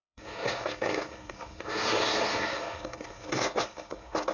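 Small electric motor and gearbox of an RC scale crawler truck whirring, its pitch rising and falling once, between sharp clicks and knocks of the truck working over the obstacle.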